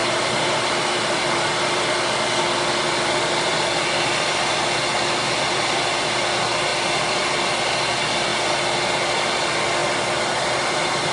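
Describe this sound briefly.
Small benchtop sander running steadily, a constant whir with a steady hum, while small plastic slider pieces are shaped against its sandpaper disc.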